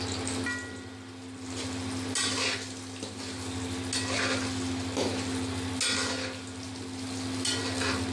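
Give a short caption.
Semolina roasting in hot ghee in a metal karahi, stirred with a metal slotted spoon: a steady sizzle with the spoon scraping and clinking against the pan and a few sharper knocks. A steady low hum runs underneath.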